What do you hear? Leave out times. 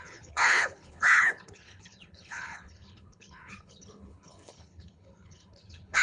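A flock of house crows cawing.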